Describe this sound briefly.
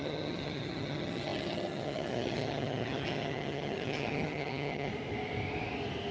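Stockholm metro train running through an underground station.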